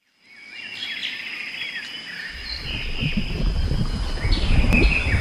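Recorded nature ambience fading in: birds chirping in short gliding calls over a steady high tone, with a low rumble building up about halfway through.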